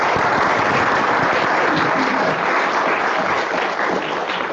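Audience applauding: many hands clapping together, starting at once and dying away near the end.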